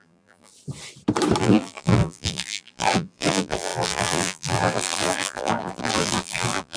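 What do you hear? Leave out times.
A 2020 Bowman baseball card pack's wrapper being torn open and crumpled: irregular crinkling and ripping that goes on in bursts for most of the stretch.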